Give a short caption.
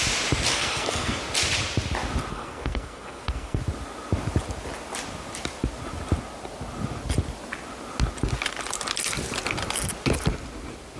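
Indoor airsoft game sounds: scattered footsteps and sharp clicks and cracks of airsoft gunfire.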